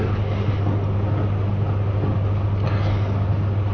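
A steady low hum with a faint even hiss above it, level throughout, from running machinery or equipment in the room.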